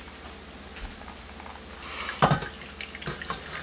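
Hot water poured from a stainless steel kettle into a Chemex's paper filter, a faint trickle. About halfway through comes a single knock as the kettle is set down on the wooden counter, followed by a couple of light taps.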